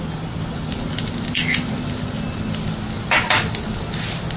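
A pat of butter being put into olive oil in a cast-iron skillet: faint soft squishing with a few light taps against the pan, about one and a half seconds in and again near three and a half seconds, over a low steady hum.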